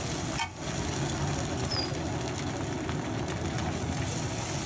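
A thin egg omelette sizzling in butter on a large flat iron tawa: a steady hiss under a low background rumble, broken by a short dip less than a second in.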